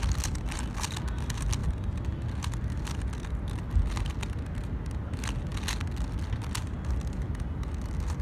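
Plastic 3x3 Rubik's cube clicking as its layers are twisted while it is being scrambled, in irregular clicks over a low steady rumble.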